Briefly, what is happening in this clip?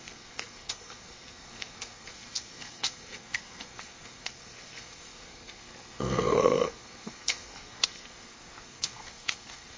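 A man chewing a mouthful of gimbap, with scattered sharp wet mouth clicks.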